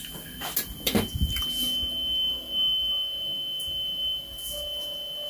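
A faint, steady, high-pitched test tone sounding during tape-deck testing, with a couple of sharp clicks about a second in.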